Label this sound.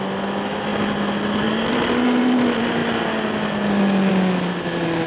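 motorcycle engine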